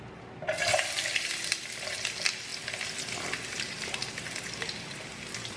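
Sliced onions tipped off a plastic cutting board into hot oil in a pan, starting to sizzle suddenly just under a second in and sizzling steadily with small crackles after that.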